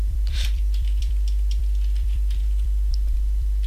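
Computer keyboard keystrokes, a scattered run of single clicks as a short phrase is typed, over a steady low hum that is louder than the typing.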